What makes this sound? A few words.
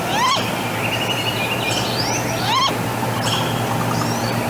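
owl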